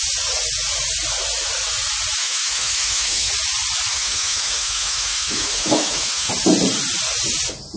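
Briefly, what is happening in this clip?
Gravity-feed paint spray gun hissing as it sprays paint onto sheet-metal panels: one long steady pass.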